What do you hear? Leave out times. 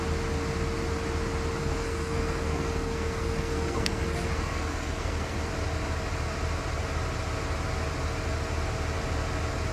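Steady low rumble and hum inside a moving passenger vehicle.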